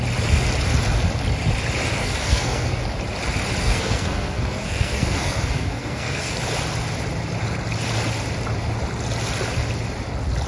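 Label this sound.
waves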